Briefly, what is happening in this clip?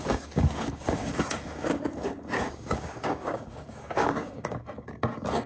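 Box and packaging being handled: irregular scraping and rubbing with scattered clicks and knocks.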